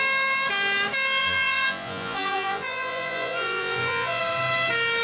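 Two-tone emergency horns of a column of German-style fire engines, several high-low horns sounding at once out of step, each jumping between two fixed pitches about twice a second.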